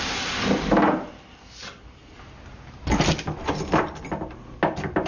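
Random orbital sander running on a plywood panel, cutting off about half a second in. After a short lull, a run of metallic clicks and rattles from a doorknob being turned and a door latch working.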